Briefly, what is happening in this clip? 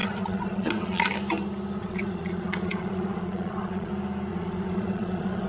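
Steady low machine hum with a fast buzz.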